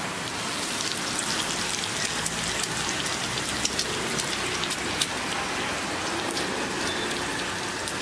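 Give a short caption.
Chopped onions, tomatoes and coriander frying in oil on a large flat griddle.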